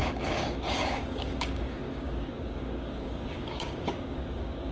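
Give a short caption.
Coarse Venev diamond sharpening stone rubbed in quick back-and-forth strokes along a steel knife edge, a gritty rasping with a couple of short pauses.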